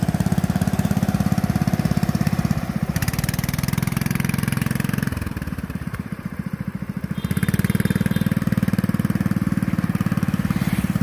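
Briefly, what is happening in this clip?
Kawasaki 14 hp engine of a ride-on mower running steadily as the mower is driven along in gear.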